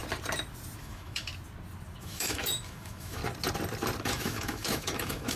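Scattered sharp metallic clicks and ticks of a hand wrench and socket being worked on camshaft bearing cap bolts, at uneven spacing, the loudest about two seconds in.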